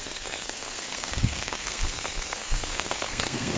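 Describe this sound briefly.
Steady rain falling, with many individual drops tapping close by and a few louder knocks.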